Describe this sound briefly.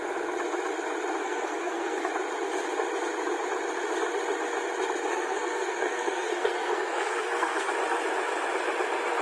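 Massey Ferguson tractor engine running steadily as the tractor works through a flooded field, gradually getting louder.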